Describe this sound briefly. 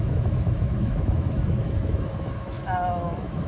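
Steady low rumble of road and engine noise inside a moving car's cabin, with brief snatches of voices now and then.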